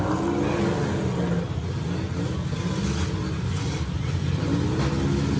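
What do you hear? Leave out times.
Several demolition derby cars' engines revving together as the cars push and ram one another, the pitch rising and falling over a dense, continuous engine noise.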